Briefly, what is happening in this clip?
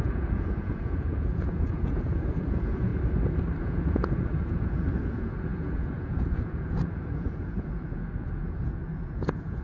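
Steady low rumble of road and running noise from a car driving alongside a passing freight train, with scattered sharp clicks.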